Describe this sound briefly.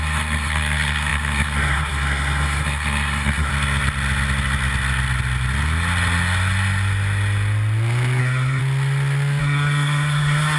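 Nitro glow engine of a Big Stik 60 RC airplane, heard close up from a camera mounted on the plane, running at high throttle.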